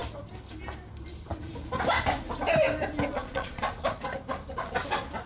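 Chickens clucking, a run of short irregular clucks that are loudest about one and a half to two and a half seconds in.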